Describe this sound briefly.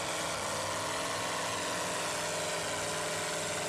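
A lifted mud truck's engine running hard at high, steady revs through a mud trench.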